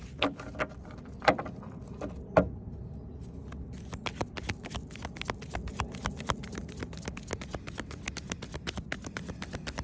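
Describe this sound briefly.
A deck of cards being shuffled by hand: a long run of rapid, light clicking as the cards slap together.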